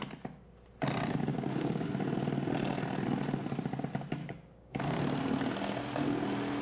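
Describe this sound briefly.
Reciprocating saw (sawzall) cutting through a boat's fiberglass hatch coaming. It starts with two short bursts.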